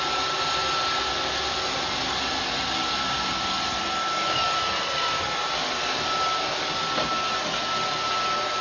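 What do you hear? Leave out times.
iRobot Roomba 532 robot vacuum running on a wooden floor: a steady whir of its vacuum and brush motors with a thin, steady high whine. A few light knocks come through.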